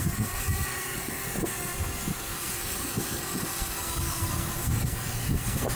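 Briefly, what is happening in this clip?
DJI Mavic Mini drone's propellers buzzing steadily in flight, a whine of several tones that drift slightly in pitch. Gusts of wind knock on the microphone.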